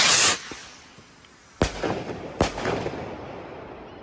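Small firework cylinder rockets: one hissing launch whoosh that falls in pitch, then two sharp bangs less than a second apart as the rocket heads burst, each trailing off in an echo. The bursts are rather weak.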